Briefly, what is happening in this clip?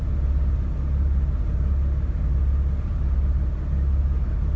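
The engine of the small ferry Funaukimaru running, a loud, steady, low pulsing throb.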